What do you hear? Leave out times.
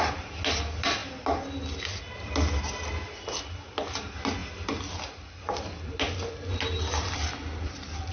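A metal spoon stirring and scraping a thick mixture of roasted wheat and pearl-millet flour in sugar syrup around a stainless steel kadai, with frequent clinks and rasps against the pan over a low steady hum.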